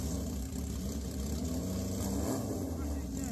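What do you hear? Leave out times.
Two sport motorcycles, one a Suzuki Hayabusa with its inline-four, at a drag-race start line.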